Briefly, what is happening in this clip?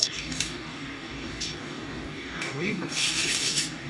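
Hand hammer striking red-hot steel on an anvil.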